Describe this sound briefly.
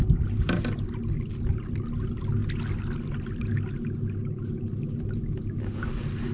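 Water sloshing and trickling against a kayak.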